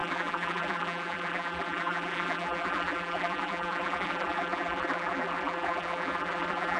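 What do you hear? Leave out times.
Helicopter heard from aboard: a steady engine and rotor hum with a constant rushing noise.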